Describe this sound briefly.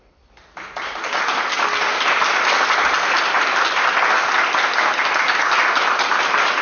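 Audience applauding in a hall.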